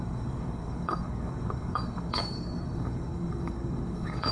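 Four light metallic clinks spread over a few seconds, two of them near the middle leaving a short high ring. They come from a Stirling engine's steel displacer and cylinder parts knocking together as they are handled and fitted.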